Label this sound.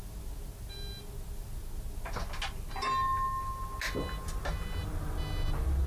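tram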